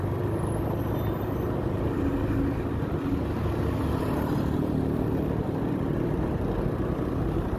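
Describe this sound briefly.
Small scooter engine running while riding along a road, with wind and road noise and other traffic around.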